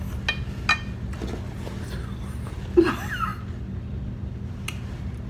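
Mouth sounds from taking a spoonful of hot red beans and rice: two sharp clicks about half a second in, then a short wordless vocal sound falling in pitch as she reacts to the heat, and one more click near the end, over a steady low hum.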